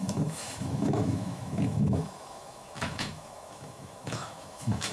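A plastic K'nex model being handled on a wooden tabletop. There are low rubbing and rolling sounds of its wheels and parts for about two seconds, then a few light clicks and knocks of plastic against wood.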